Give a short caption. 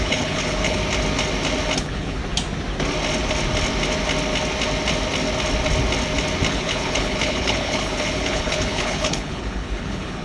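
HP LaserJet Pro MFP M126nw laser printer's internal mechanism running with a steady whine during a restart.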